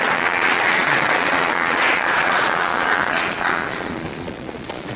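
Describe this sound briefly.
Audience applauding steadily.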